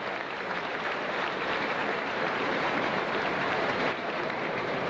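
Large audience applauding, with steady, dense clapping.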